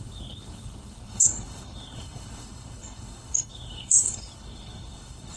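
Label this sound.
songbird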